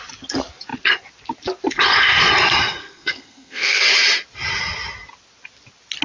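A man's breathing close to a headset microphone after a drink: a few small swallowing clicks, then a loud exhale about one and a half seconds in, followed by two quieter breaths and a single click near the end.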